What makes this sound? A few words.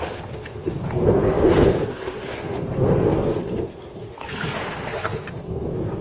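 waves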